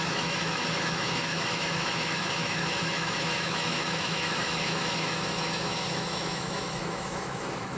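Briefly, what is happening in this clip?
Metal lathe taking a steady roughing cut, 100 thousandths deep, on the outside diameter of a locking collar blank: the spinning chuck and the cutting tool running under load as chips come off.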